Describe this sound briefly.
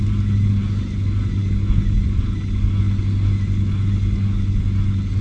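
A small engine running steadily at a constant speed, giving an even low hum.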